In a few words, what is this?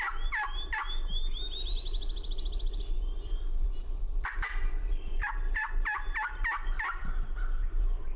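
wild turkey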